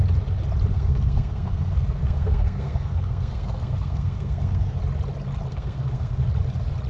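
Small creek running and trickling steadily, with a steady low rumble underneath.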